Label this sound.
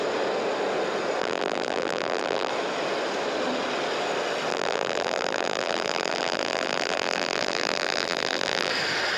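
model crane motor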